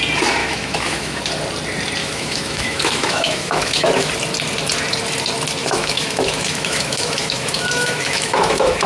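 Hot oil sizzling in a kadai where crab pieces have just been deep-fried, with many small pops. A wooden spatula knocks several times against the steel plate and pan as the fried crab is lifted out, the loudest knocks near the end.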